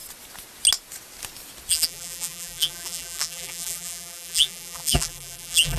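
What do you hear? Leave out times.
Maxace Albatross slip joint knife being opened and closed again and again, its blade snapping through the several stops of its backspring: a long, uneven string of sharp metallic clicks and snaps, many with a short high ring, a sound called wicked and likened to an alien.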